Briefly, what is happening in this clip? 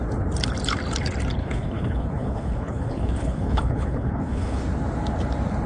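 Water poured from a plastic drink bottle into a small plastic bowl, trickling, over a steady low rumble with a few faint clicks of handling.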